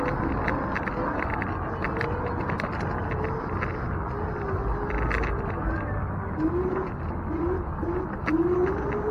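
Electric scooter's motor whining, its pitch holding steady and then rising in several short glides as the speed changes, over a steady rush of wind and path noise, with a few sharp clicks.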